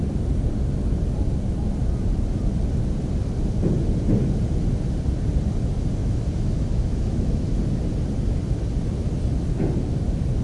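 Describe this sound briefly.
Steady low rumble of wind on the microphone.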